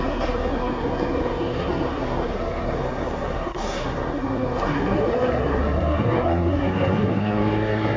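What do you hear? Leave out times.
New Flyer D40LF diesel city bus heard from inside the cabin. The engine and drivetrain whine falls as the bus slows, holds steady for a stretch.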